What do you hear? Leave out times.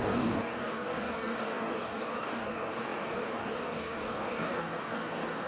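City street noise with a tram running on the rails.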